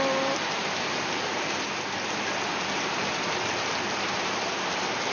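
Heavy rain falling steadily onto a wet road awash with muddy runoff, an even, dense hiss.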